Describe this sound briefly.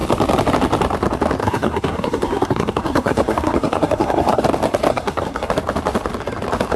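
Crispy fried mushroom pieces rattling hard inside a closed plastic food container as it is shaken to coat them with chili powder. A few light clicks of the container being handled come first.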